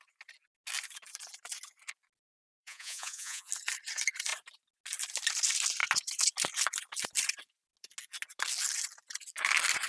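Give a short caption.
Latex balloons being handled, twisted and pressed into place: irregular runs of scratchy rubbing and crackling from rubber against rubber, broken by short pauses.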